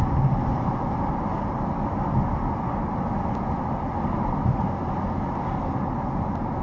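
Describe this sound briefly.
Car driving at speed, heard from inside the cabin: steady engine and tyre noise.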